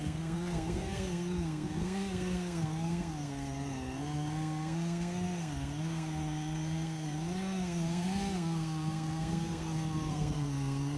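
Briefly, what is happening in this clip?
Gas chainsaw cutting into the trunk of a large dead tree, running continuously.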